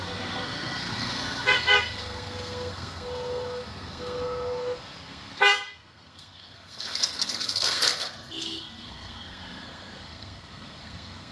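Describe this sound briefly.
Road traffic with vehicle horns honking repeatedly.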